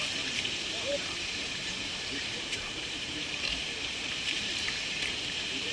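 Steady outdoor ambience: a high-pitched hiss throughout, with a few faint short chirps in the first second and a few soft clicks and a brief low knock later on.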